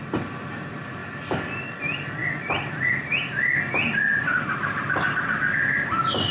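A songbird sings a run of short, quick chirped notes that melt into a warble, starting about two seconds in and stopping near the end. Footsteps sound steadily underneath, about one step every second.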